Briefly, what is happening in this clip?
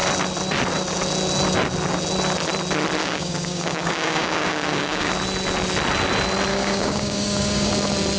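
Quadcopter drone's electric motors and propellers humming steadily, heard from the GoPro mounted on the drone.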